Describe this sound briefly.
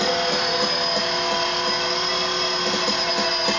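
Electric Blade 400 RC helicopter flying on a single counterweighted main rotor blade: steady high motor and gear whine with rotor noise.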